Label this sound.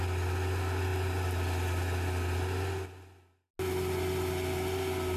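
tractor engine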